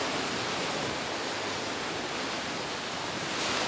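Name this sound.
ocean waves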